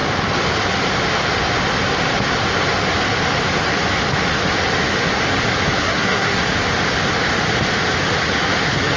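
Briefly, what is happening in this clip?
Water rushing steadily over a rocky, multi-tiered waterfall and the rapids below it, running full after winter rains.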